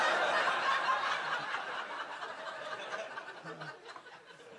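Comedy club audience laughing, strongest at the start and dying away over about four seconds.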